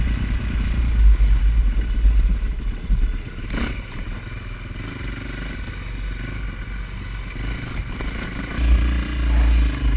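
Dirt bike engine running as the bike rides over a rough trail, with clatter from the bike and a sharp knock about three and a half seconds in. Near the end the engine settles to a steady note, then drops off sharply.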